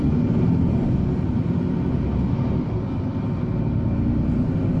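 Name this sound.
bus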